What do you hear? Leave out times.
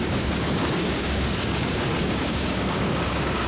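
Freight train of tank cars rolling past close by at speed: a steady, loud noise of steel wheels running on the rails.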